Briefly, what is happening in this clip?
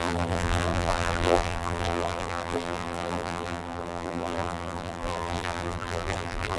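Aquarium water bubbling and splashing from air-driven sponge filters and an air stone.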